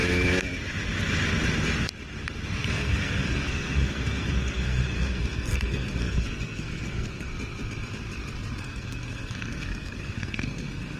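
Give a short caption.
Husaberg 300 two-stroke enduro motorcycle under way on a dirt track: the engine revs up, a run of sharp knocks follows.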